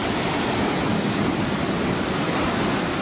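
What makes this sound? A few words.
ocean waves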